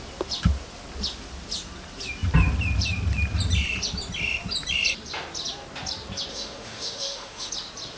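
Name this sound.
bird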